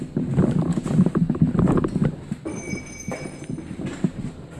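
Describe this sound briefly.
Footsteps walking along the hard floor of a corrugated-steel-lined tunnel, an irregular run of short knocks.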